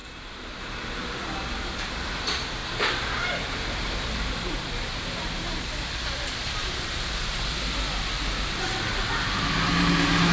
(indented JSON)
{
  "title": "Gongzheng Rd., Luodong Township - Restaurant and traffic sound",
  "date": "2017-12-09 09:51:00",
  "description": "Restaurant and traffic sound, Rainy day, Binaural recordings, Sony PCM D100+ Soundman OKM II",
  "latitude": "24.68",
  "longitude": "121.77",
  "altitude": "16",
  "timezone": "Asia/Taipei"
}